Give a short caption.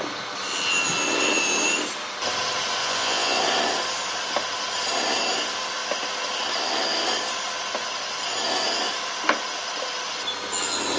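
Wood being sawn.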